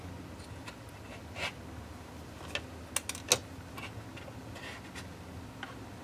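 Small clicks and knocks of metal C-clamps and plastic spring clamps being handled and set on a wooden model boat hull, with a quick cluster of sharp clicks about three seconds in, over a faint low hum.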